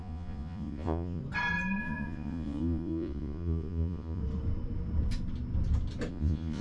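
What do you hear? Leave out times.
Siemens Combino tram pulling away from a stop: its traction drive whine rises steadily in pitch as it accelerates, over a low rumble.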